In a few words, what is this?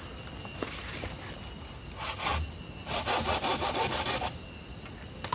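bamboo poles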